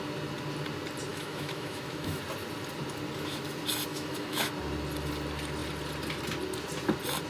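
A few small clicks and taps over soft held tones, with a low hum coming in about four and a half seconds in.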